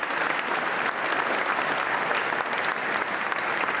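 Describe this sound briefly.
Audience applauding.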